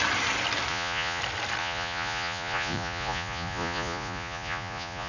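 Beaten eggs sizzling as they are poured into melted butter in a nonstick frying pan, a hiss with small scattered pops that is strongest at first and slowly dies down as the egg spreads and settles.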